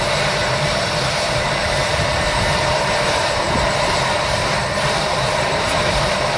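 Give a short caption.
CH-53 heavy transport helicopter running on the ground with its rotors turning: a steady turbine whine over a dense, uneven low rotor rumble.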